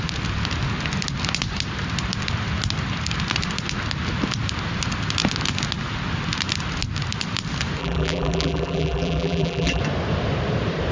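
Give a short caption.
Wood campfire crackling, with frequent sharp pops and snaps.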